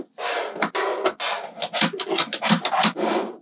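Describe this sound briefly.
Small magnetic balls clicking sharply together as they are snapped into place, in quick irregular runs of clicks. Between the clicks, rubbing and scraping as ball panels are slid and pressed on a flat surface.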